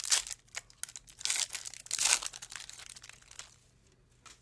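Foil wrapper of a 2019 Panini Prizm Draft Picks baseball card pack crinkling and tearing as it is opened by hand, a run of rustles and crackles that dies away about three and a half seconds in.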